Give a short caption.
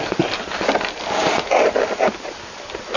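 Drill bit biting into carpet-lined panel.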